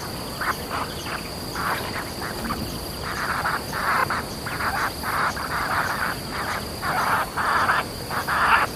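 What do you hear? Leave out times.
Outdoor animal calls, probably birds.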